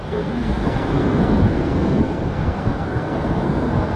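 Ocean surf breaking and washing up the beach, swelling about a second in, with wind buffeting the microphone.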